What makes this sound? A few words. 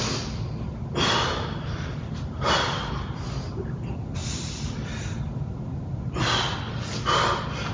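breathing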